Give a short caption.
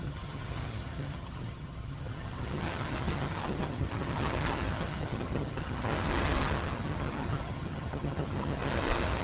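Wind buffeting the microphone over water rushing and splashing past the hull of a small sailing boat under way.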